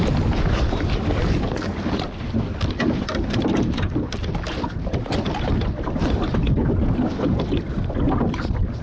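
Wind buffeting the microphone in a steady low rumble, with scattered clicks and knocks of handling.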